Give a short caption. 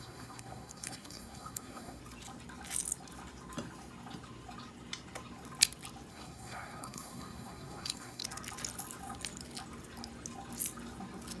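Calamansi juice dripping through a plastic strainer into a bowl of marinade: scattered small drips and ticks.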